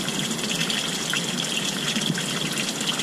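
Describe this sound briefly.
Water pouring from a pipe into a small fish pond, a steady splashing trickle.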